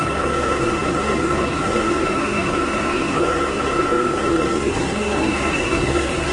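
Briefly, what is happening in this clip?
Iseki TA-C56 crawler tractor's engine running steadily.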